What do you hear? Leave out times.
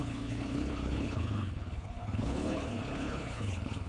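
Dirt bike engine running at low revs on a steep downhill trail, its pitch rising and falling as the throttle is worked, with knocks and rattles from the bike over the rough ground.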